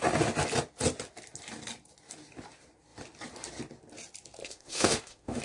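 Parcel packaging being torn and crinkled open by hand, in short irregular rustling bursts, the loudest about half a second in and again late on.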